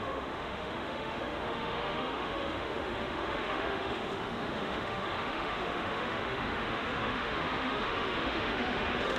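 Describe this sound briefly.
Three-cylinder A1 Pacific steam locomotive 60163 Tornado, accelerating hard with a twelve-coach train, approaching and growing steadily louder.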